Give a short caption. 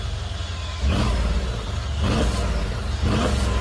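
Mercedes-Benz ML500 (W166) twin-turbo V8 revved while parked, heard inside the cabin. After a cut, its exhaust idles steadily.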